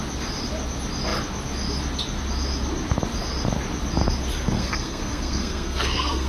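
An insect chirping steadily, a short high chirp about three times every two seconds, over a low steady hum, with a few faint knocks near the middle.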